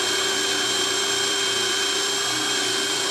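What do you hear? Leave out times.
Cordless drill boring pilot holes with a small 11/64-inch twist bit.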